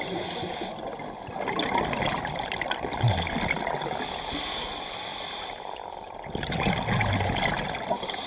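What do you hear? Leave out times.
Scuba diver breathing through a regulator underwater.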